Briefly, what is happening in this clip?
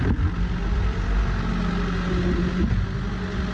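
B95 backhoe loader's diesel engine running under load, its pitch rising and falling several times over a steady low hum as the front loader bucket levels loose dirt.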